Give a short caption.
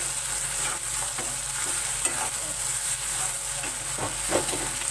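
Nearly cooked bitter gourd and onion sizzling in a metal kadhai as a metal spatula stirs and turns it over, with scattered scrapes and knocks of the spatula against the pan over a steady frying hiss.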